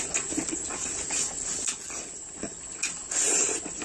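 A person eating rice with his fingers: chewing and smacking the lips, with a few short wet clicks from the mouth, the loudest a little under two seconds in.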